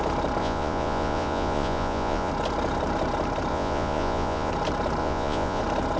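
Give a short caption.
Detroit Diesel Series 60 diesel engine of an MCI D4500 commuter coach idling steadily, with no change in engine speed.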